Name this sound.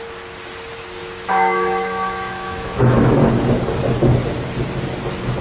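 thunderstorm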